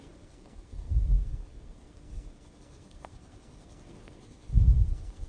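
Graphite pencil shading on drawing paper: soft, faint scratching and rubbing strokes. Two brief low bumps come about a second in and about four and a half seconds in.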